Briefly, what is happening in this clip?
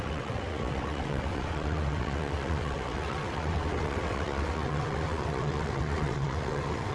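Tokyu 8500 series electric train running, heard from inside the front car: a steady low rumble of wheels on rail and traction motors, with a faint steady whine above it.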